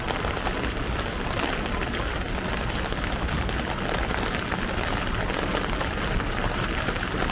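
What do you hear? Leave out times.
Heavy rain pouring steadily, with scattered sharp ticks of individual drops striking close by.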